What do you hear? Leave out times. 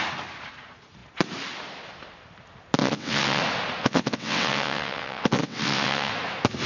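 Italian aerial salute shells bursting overhead in daylight.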